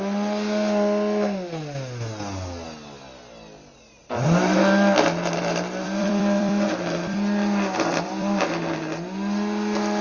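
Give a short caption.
Corded electric string trimmer motor running with a steady whine, its pitch dipping briefly now and then as the line cuts into the grass.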